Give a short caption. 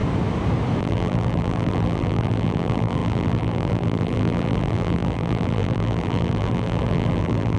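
Steady low rumble and rushing noise inside the cabin of a Kyushu Shinkansen N700-series train running at speed.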